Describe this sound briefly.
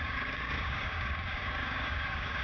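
Dirt bike engine running on a rocky singletrack trail, the throttle opening and closing, heard from the rider's helmet camera.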